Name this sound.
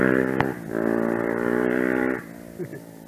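engine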